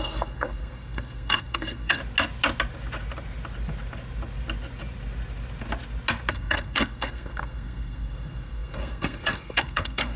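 Small plastic toy animal figurines tapped and clicked against a surface as a hand moves them: scattered light clicks in clusters, about one and a half seconds in, around six and a half seconds in and again near the end, over a steady low hum.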